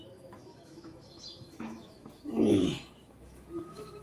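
A German Shepherd puppy makes one short, low vocal sound that falls in pitch, about two and a half seconds in.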